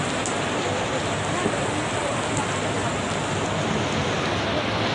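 Heavy rain falling steadily in a continuous hiss, with one sharp tick about half a second in.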